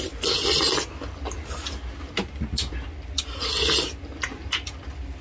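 Close-up eating sounds: crunching bites into crispy fried pork and chewing, with two louder crunches about half a second and about four seconds in and small clicks between.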